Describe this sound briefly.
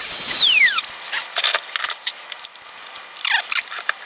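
Handheld trim router whining at high speed while it routes a recess into a wood slab.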